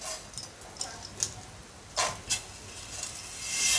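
Whole spices (cinnamon, cardamom and seeds) being stirred with a spatula as they roast in a pan: scattered light clicks and taps, then a longer scrape near the end.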